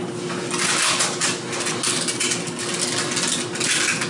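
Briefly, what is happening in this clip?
Metal spatula scraping and pushing granola across parchment-lined baking sheets.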